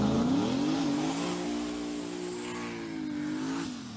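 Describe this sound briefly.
V8-swapped Mazda Miata drag car launching and accelerating hard, its engine pitch climbing and dropping back through the gear changes.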